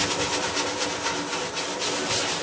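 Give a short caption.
A brush scrubbing pigment across the face of a carved wooden printing block: a faint, dry, scratchy rubbing of quick repeated strokes.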